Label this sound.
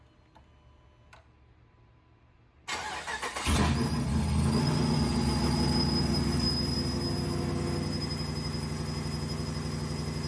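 truck engine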